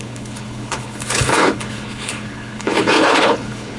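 Long strands of metallic craft thread rasping as they are drawn through a plastic ring, in two pulls, the second louder, with a light click about a second in. A faint steady hum runs underneath.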